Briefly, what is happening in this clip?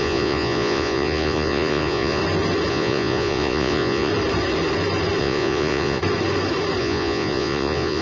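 Space Shuttle solid rocket booster burning during ascent, heard from a camera mounted on the booster itself: a loud, steady, dense rush of noise with a few steady tones running through it.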